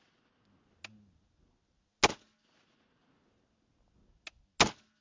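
Two unsuppressed .308 Winchester shots from a short-barrelled CMMG MK3 AR-10 pistol, about two and a half seconds apart, each a sharp crack with a brief echo. A fainter click comes shortly before each shot.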